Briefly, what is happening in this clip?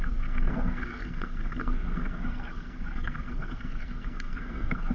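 Kayak being paddled on calm water: a double-bladed paddle dipping and pulling, water dripping off the raised blade, and water moving steadily along the plastic hull.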